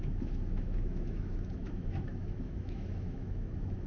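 Steady low room hum with a few faint, short clicks and rustles of small objects being handled at a desk.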